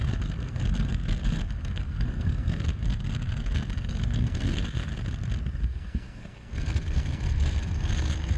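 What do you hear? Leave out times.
Heavy wind and road noise on an exterior car-mounted microphone at highway speed.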